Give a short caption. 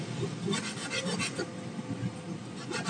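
Clove being rubbed back and forth by hand against a small wet rubbing plate in quick, faint scraping strokes, with short pauses.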